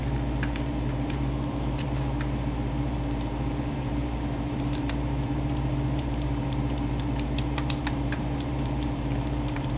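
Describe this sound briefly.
Scattered light clicks of a computer keyboard and mouse being worked, irregular and spread through the whole stretch, over a steady low electrical hum.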